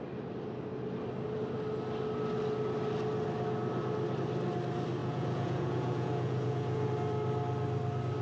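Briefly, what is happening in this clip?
Double-stack intermodal freight cars rolling across a stone-arch viaduct: a steady rumble of wheels on rail with high wheel squeal at several pitches and a few clicks.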